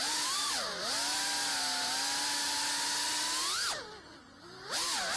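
GEPRC FPV quadcopter's brushless motors and propellers whining, the pitch swooping up and down with the throttle. The throttle is cut twice, briefly near the start and for about a second near the end, so the whine drops away and then surges back as the motors spool up.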